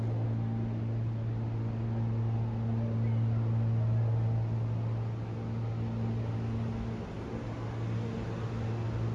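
Alstom R160A subway train standing at the platform with its doors open, its onboard equipment giving a loud, steady low hum.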